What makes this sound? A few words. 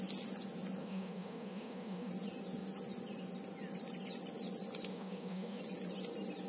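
insects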